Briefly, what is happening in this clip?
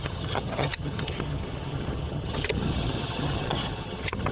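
Shellfish grilling on a wire mesh over charcoal: a steady sizzle with many sharp crackles and pops, along with clicks of metal tongs against shells and the grill.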